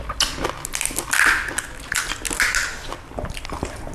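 Crisp fried pani puri shells crunching as they are broken open and bitten: several short, sharp crunches, the loudest about one and a half seconds in.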